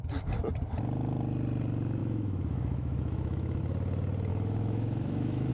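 Harley-Davidson V-twin motorcycle engine pulling away and running under load, after a few clicks in the first second. The engine note steps down at a gear change about two and a half seconds in and climbs again near the end.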